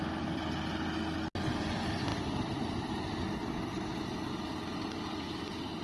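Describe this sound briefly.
Rural King RK55 tractor engine running steadily while pulling a Case 3450 round baler through windrows, the tractor and baler drive humming together.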